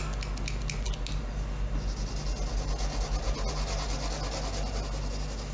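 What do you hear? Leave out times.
Pencil lead scratching on paper in hatching strokes.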